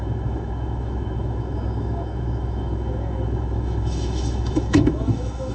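Car engine idling, a steady low hum heard from inside the cabin. A single sharp knock about four and a half seconds in, with a couple of faint clicks after it.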